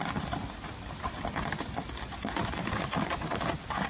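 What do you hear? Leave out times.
Small parrot nibbling and shredding a torn paper edge with its beak.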